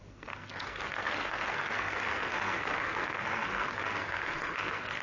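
Large audience applauding: a brief hush, then steady clapping that starts about half a second in and holds.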